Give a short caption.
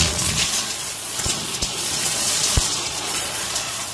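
Vacuum cleaner hose sucking up pink salt crystals, coins and plastic beads from carpet.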